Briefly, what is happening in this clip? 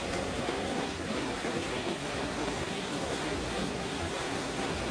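Brush potato washing and peeling machine running steadily: brush rollers turning and potatoes tumbling against them under a water spray, an even rushing noise with a low mechanical hum beneath.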